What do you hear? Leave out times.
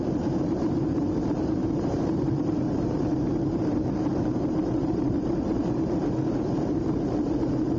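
Steady engine and airflow noise inside a Boeing 757's passenger cabin in flight, with a strong steady hum under it.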